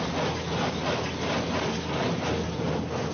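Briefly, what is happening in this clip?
Shaktiman square baler running while picking up and baling straw: a continuous rapid mechanical clatter over a steady machine drone.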